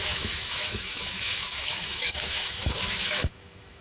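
Peas, carrots and potatoes frying in hot oil in a pot, a steady sizzle, while a spoon stirs them with a few clicks and scrapes against the pot. The sizzle cuts off suddenly about three and a half seconds in.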